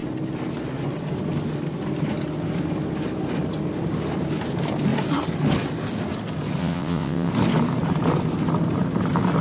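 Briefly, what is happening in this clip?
Car engine and road noise heard from inside the cabin while driving a rough track.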